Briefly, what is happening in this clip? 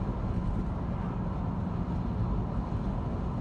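Steady road and engine noise inside a car's cabin with the windows shut, while driving at road speed. It is mostly a low rumble from the tyres and engine, with a couple of light bumps.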